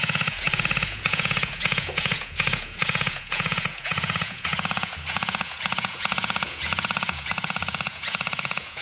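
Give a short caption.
Automatic gunfire: repeated bursts of rapid fire, one after another with brief breaks, filling the whole stretch.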